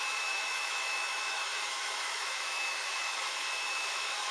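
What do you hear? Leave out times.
Handheld hair dryer blowing steadily, a constant rush of air with a thin high whine running through it.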